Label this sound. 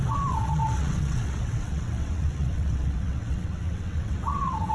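dove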